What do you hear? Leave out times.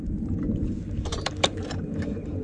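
Steady low rumble of wind and water around a small boat, with scattered clicks, knocks and rustles of the angler handling a freshly caught fish and the rod and reel.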